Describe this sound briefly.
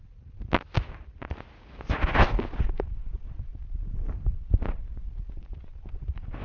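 Close, muffled low rumbling and rustling with scattered clicks and knocks: handling noise from a phone microphone being rubbed and moved about.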